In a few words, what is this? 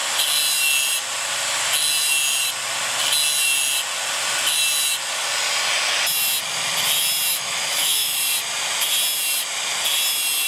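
angle grinder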